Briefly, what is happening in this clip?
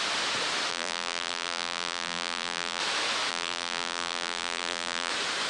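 Steady, even rushing hiss.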